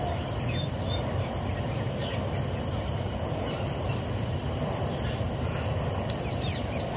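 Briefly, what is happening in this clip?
Outdoor field ambience: a steady high-pitched insect drone, like crickets, runs throughout under many short scattered bird chirps and calls.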